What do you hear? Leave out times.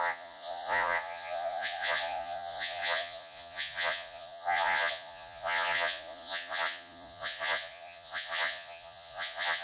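Common quail calling: a dense run of short, sharp notes, many overlapping, over a steady background of sustained tones.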